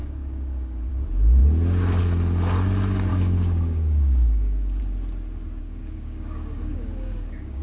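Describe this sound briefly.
Porsche Cayenne SUV engine running steadily on a steep dirt hill climb.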